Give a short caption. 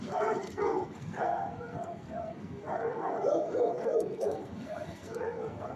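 Several shelter dogs barking and yipping over one another in quick, irregular barks.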